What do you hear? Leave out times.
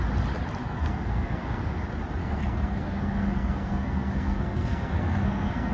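Peterbilt 389 semi tractor's diesel engine idling steadily with a low rumble.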